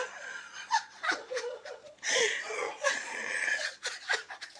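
A person laughing hard in breathy, stuttering bursts, with a short high voiced laugh at the start.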